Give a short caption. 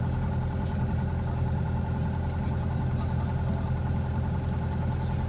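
Light aircraft's piston engine droning steadily, heard from inside the cockpit.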